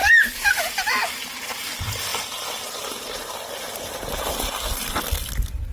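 Bread dough sizzling on a hot pan: a steady hiss that cuts off abruptly near the end. A few high, wavering calls sound near the start.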